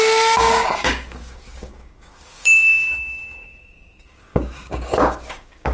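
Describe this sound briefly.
Woodworking shop sounds.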